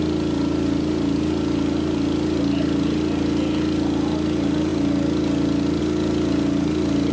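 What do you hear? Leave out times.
A machine's motor or engine running steadily at a constant speed: an unbroken low hum with a steady higher tone above it.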